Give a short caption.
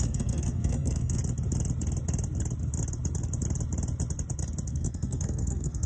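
Factory Five MK4 Roadster's engine idling steadily with a low exhaust rumble.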